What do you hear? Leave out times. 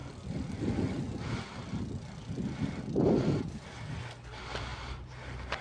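Wind buffeting the microphone of a camera on a moving bicycle.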